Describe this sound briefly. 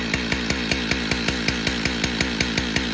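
Husqvarna 445 two-stroke chainsaw being started.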